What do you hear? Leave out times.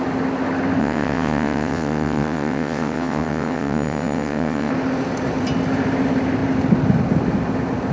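Safari game-drive vehicle's engine running steadily at idle, a constant low hum under a noisy bed.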